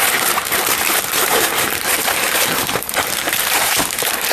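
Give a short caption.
Rolled diamond-painting canvas being unrolled and flattened by hand, the stiff canvas and its paper backing crinkling and crackling.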